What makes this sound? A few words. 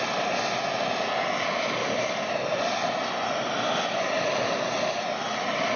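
gas torch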